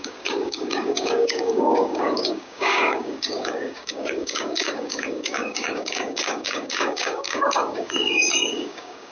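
Plastic clicking of a pen-style mechanical eraser holder being worked by hand: many sharp clicks, irregular and in quicker runs midway, over a faint handling rustle. The holder's lock mechanism is not catching.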